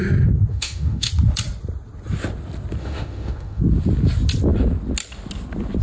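Thin prop sticks clacking together in a mock sword fight: sharp clacks, a quick run of three about a second in and several more near the end.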